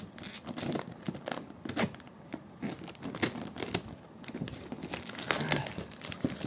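Plastic courier mailer bag crinkling and tearing as hands rip it open and pull it off a cardboard shoebox, a run of irregular crackles and rustles.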